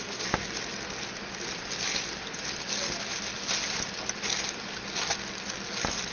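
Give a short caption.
Steady kitchen hum.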